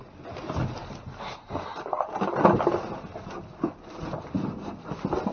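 Irregular rustling and knocking of packages and bags being handled and moved about.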